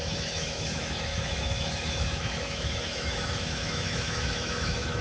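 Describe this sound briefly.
Small moped engine running steadily at cruising speed, with wind noise rumbling on the microphone.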